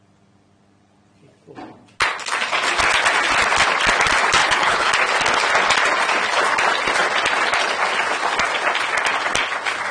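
Audience applauding. It starts suddenly about two seconds in, holds steady and dies away near the end.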